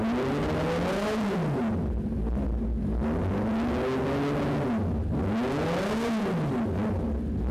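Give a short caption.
Kawasaki ZX-10R's inline-four engine revved again and again through an Austin Racing aftermarket exhaust.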